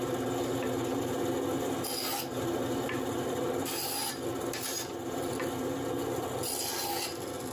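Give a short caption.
WEN 3939 9-inch bandsaw running with a 1/4-inch blade, ripping thin strips off wood planks: a steady motor and blade hum under the rasp of the blade cutting.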